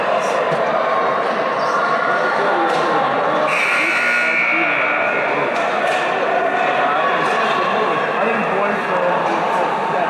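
Children's and adults' voices chattering and calling in a large, echoing ice rink, with short clacks of hockey sticks and pucks on the ice. About four seconds in, a loud high tone sounds for just over a second.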